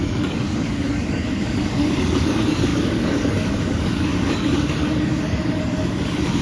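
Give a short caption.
Double-stack intermodal well cars of a freight train rolling past: a steady rumble of steel wheels on the rails, with wheels clicking over rail joints.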